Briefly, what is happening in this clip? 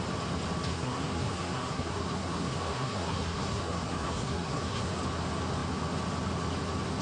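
Sand making plant running.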